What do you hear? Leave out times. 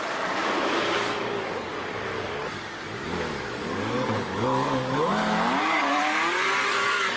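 Performance cars accelerating hard away one after another, engines revving up in pitch and dropping back at each upshift.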